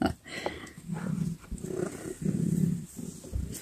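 Domestic cat purring close to the microphone: a low, pulsing rumble in repeated half-second breaths, starting about a second in.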